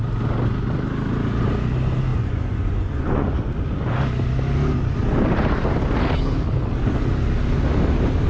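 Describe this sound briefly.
Yamaha FZ25's single-cylinder engine running steadily as the motorcycle rides along the road.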